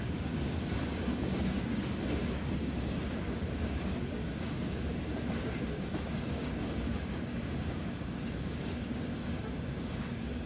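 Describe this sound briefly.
Freight train of empty rock cars rolling past at speed: a steady rumble of steel wheels on rail, with scattered clacks as the cars go by.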